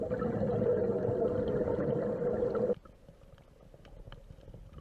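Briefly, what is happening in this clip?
Underwater sound picked up through a camera housing: a loud, muffled bubbling rumble with a steady hum.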